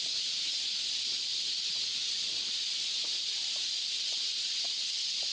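Cicadas buzzing in a summer forest, a steady high-pitched drone that does not let up. From about halfway through, faint footsteps on a dirt path come about twice a second.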